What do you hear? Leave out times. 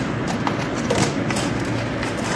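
Pomeranian puppy chewing and gnawing a plastic bottle: irregular clicks and crackles of teeth on plastic, over a steady background hiss.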